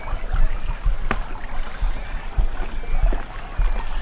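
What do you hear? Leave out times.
Water rushing and splashing along the hull of a dinghy under way, with wind buffeting the microphone in an uneven, gusting rumble.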